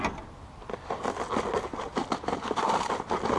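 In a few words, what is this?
clicking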